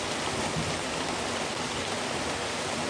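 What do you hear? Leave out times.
Steady rain falling, an even hiss that holds throughout.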